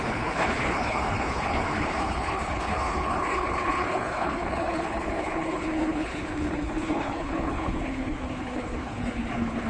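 Inside an MTR metro car: the traction motors whine in several tones that fall steadily in pitch as the train slows, over the constant rumble of wheels on rail.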